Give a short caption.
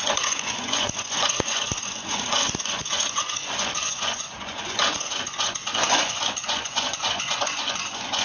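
Coin counting and sorting machine counting a batch of mixed rupee coins: a dense, continuous clatter of coins running through the machine and dropping into the sorting drawers.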